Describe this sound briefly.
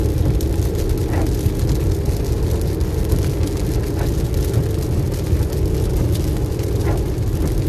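Steady road noise inside a moving car on a wet highway: a low drone of engine and tyres, with a few faint ticks.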